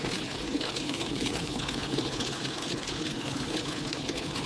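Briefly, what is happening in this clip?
Heavy rain falling on a moving car, heard from inside the cabin, with steady road and engine noise underneath and fine scattered drop ticks.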